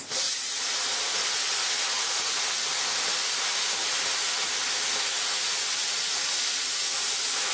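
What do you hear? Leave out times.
Small domestic air plasma cutter with a PT31 torch cutting a circle through steel sheet.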